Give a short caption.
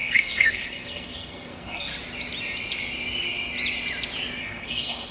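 Birds singing and calling together.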